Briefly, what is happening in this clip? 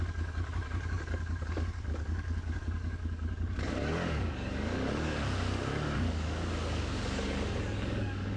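Can-Am Renegade XMR 1000 ATV's V-twin engine revving up and down as it drives through flooded mud and standing water.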